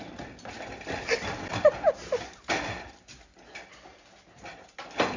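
A dog sniffing and panting up close, with a few short whimpers about a second or two in, among scattered sharp clicks and knocks.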